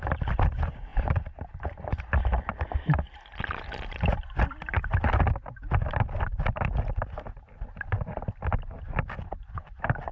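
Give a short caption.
Water moving and sloshing as heard by a camera held underwater, with a low rumble and many irregular knocks and clicks from handling as the spearfisher grips a speared fish.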